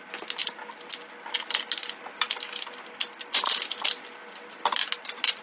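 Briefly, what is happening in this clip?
Irregular metallic clicks and rattles of hand tools and fasteners being worked on a lawn tractor's engine cover.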